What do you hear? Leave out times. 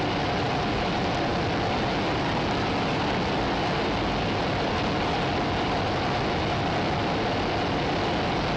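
Steady, loud machinery noise of an automatic bag-packing line running, motors and conveyors going without a break, with one steady whine held throughout.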